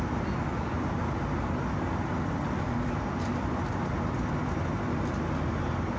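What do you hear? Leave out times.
Steady cabin noise inside a Boeing 757-200 with Pratt & Whitney PW2037 engines: a loud, even rumble of the engines and airflow, heaviest in the low range, with a faint hum running through it.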